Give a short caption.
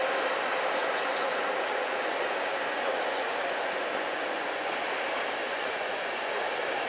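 Passenger trains running across a railway bridge, one after the other.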